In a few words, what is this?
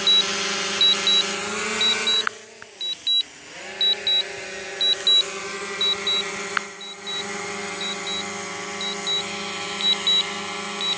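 drone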